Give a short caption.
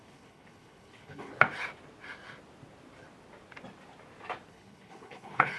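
Handling of hard objects: about five sharp knocks at uneven gaps, with lighter clatter and rubbing or scraping between them.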